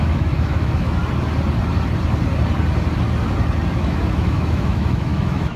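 Heavy engine running steadily with a low rumble, most likely the fire truck's diesel engine working at the fire scene, under general street noise. The noise drops a little near the end.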